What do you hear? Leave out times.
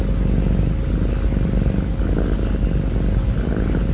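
Domestic cat purring close up: a continuous low, rough rumble.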